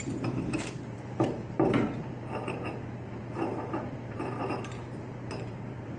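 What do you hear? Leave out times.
Wooden knocks, clunks and paper-and-cardboard scuffing as a stack of plywood, cardboard and drying paper is slid into a wooden plant press and squared up between its threaded rods.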